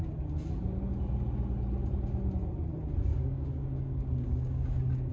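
2003 New Flyer diesel city bus heard from inside the cabin while under way: a steady engine and drivetrain drone with road rumble. The engine note steps down in pitch about three seconds in.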